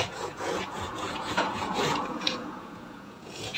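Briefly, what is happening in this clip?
Serrated bread knife sawing through the crust and crumb of a wholemeal loaf: quiet rasping back-and-forth strokes in several bursts.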